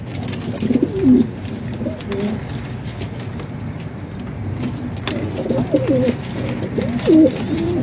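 Domestic pigeons cooing in a loft: several coos about half a second in and a run of them from around six seconds on, while two pigeons fight in a nest box. Scattered short knocks and scuffles run under the calls.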